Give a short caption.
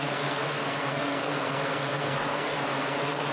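E-2D Hawkeye's two turboprop engines running with their propellers turning: a loud, steady drone with a constant high whine over it.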